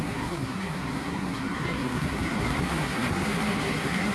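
Cummins ISX inline-six diesel engine idling steadily, just back running after its exhaust manifold was replaced.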